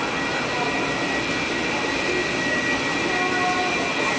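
Washington Metro station ambience heard riding the escalator down: a steady mechanical rumble with a constant high-pitched whine, echoing in the concrete tunnel.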